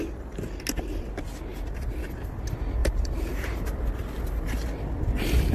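Light handling noise and a few sharp plastic clicks as a push-in trim clip is fitted into the car's plastic engine undertray, over a steady low rumble.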